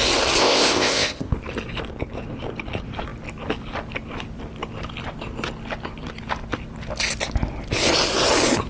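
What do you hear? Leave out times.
Close-miked chewing of jjajang ramen noodles, with many small wet mouth clicks.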